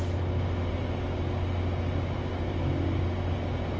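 Steady low hum with faint hiss: the background noise of a small room picked up by the microphone, with nobody speaking.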